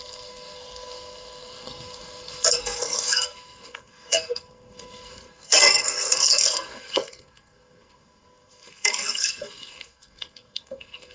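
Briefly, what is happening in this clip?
Wire whisk stirring, scraping and clinking against a stainless-steel pot of heating raspberries.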